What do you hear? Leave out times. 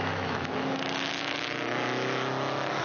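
V8 race car engines at full throttle, their pitch climbing through each gear and dropping back at every upshift, over and over as the cars pass.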